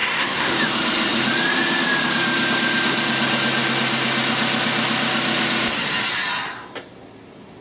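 A 2000 Dodge Neon's 2.0-litre four-cylinder engine started by bypassing the ignition switch, with the test light jumping the starter relay's control wire to battery positive. It catches and runs steadily, then stops about seven seconds in. That it starts shows the relay and the rest of the starter circuit work, and puts the no-crank fault in the ignition switch.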